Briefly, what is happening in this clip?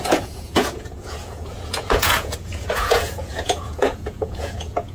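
Plastic case of a Dell 1650 DLP projector being handled and turned over on a workbench by gloved hands: scattered knocks and clicks of the plastic housing against the bench and hands.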